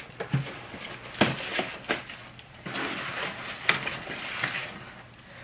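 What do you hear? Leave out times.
Foam packing peanuts rustling as hands scoop them out of a cardboard box, with scattered sharp clicks and light knocks against the cardboard.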